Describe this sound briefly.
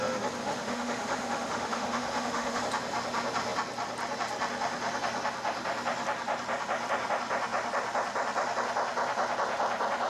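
Sound of a Trix HO-scale New York Central H6 Mikado steam locomotive model.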